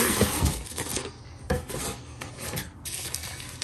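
Cardboard and plastic packaging being handled: uneven rustling and rubbing with a few light knocks, busiest in the first second.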